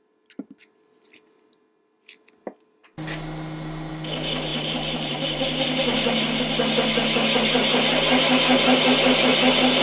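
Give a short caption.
A few faint clicks of plastic cable glands being sorted in a plastic organizer box.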